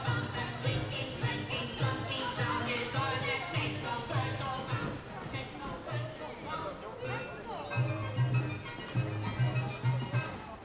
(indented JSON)
{
  "title": "Itsasargi Pasealekua, Donostia, Gipuzkoa, Espagne - JUST MONEY",
  "date": "2022-05-28 14:45:00",
  "description": "the amusement park\nZOOMH6",
  "latitude": "43.32",
  "longitude": "-2.01",
  "altitude": "163",
  "timezone": "Europe/Madrid"
}